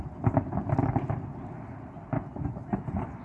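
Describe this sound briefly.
Fireworks from several displays going off in quick, irregular succession: a dense run of booms and crackles.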